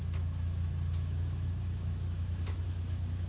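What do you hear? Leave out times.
An engine idling steadily: a low, even hum with a slight regular pulse and a few faint clicks.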